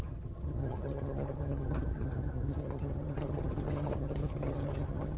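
Rally car's engine running hard on a gravel stage, heard from inside the cabin, its pitch shifting with the revs over a heavy rumble. Scattered sharp knocks from stones and gravel hitting the car.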